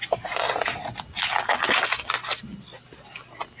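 Glossy pages of a picture book being handled and turned, a quick run of crisp paper rustles and small clicks that dies away in the second half.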